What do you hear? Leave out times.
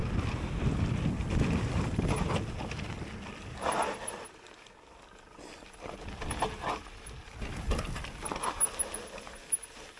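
Mountain bike riding downhill: wind buffeting the microphone over the rattle of the bike.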